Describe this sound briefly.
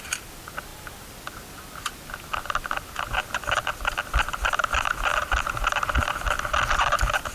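Scraping and rustling of clothing and gear against a body-worn camera's microphone during walking, with dull footfall thumps.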